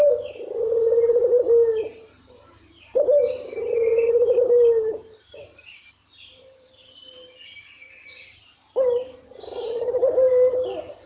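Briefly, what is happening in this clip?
Puter dove (ringneck or Barbary dove) cooing over and over.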